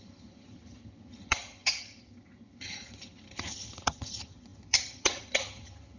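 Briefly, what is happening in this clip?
Handling noise from a handheld phone: irregular rustling with several sharp clicks and knocks.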